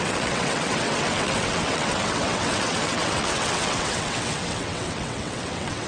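Ocean surf: a steady rush of breaking waves and whitewater washing through the shallows, easing a little about two-thirds of the way through.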